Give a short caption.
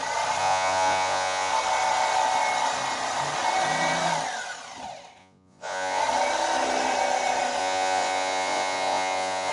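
Electric fillet knife running as it saws through a sail catfish fillet.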